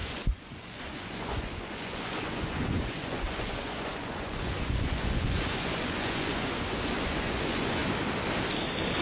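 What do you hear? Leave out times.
Fast river water rushing and splashing around a bodyboard on a standing wave, close to the action camera's microphone.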